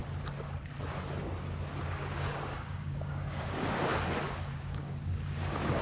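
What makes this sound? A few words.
waves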